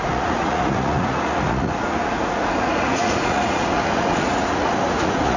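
Diesel engine of a Mizushima Rinkai Railway KiHa 37 railcar idling steadily while the railcar stands at the platform, with a steady whine over the engine. A short high hiss comes about two and a half seconds in, and a faint click about two seconds later.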